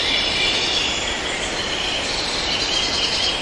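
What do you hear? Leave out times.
Meadow birdsong: several small birds singing and chirping, their short high calls overlapping without a break, over a soft steady hiss of outdoor ambience.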